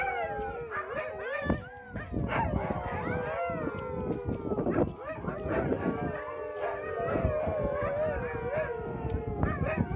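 A group of Alaskan Malamutes howling together, many drawn-out howls overlapping and gliding up and down in pitch.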